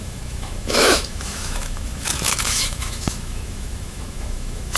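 Pages of a paperback book rustling as it is handled and turned, in a few short bursts, with a click about three seconds in.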